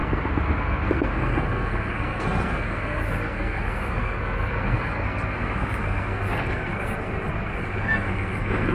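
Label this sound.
motor grader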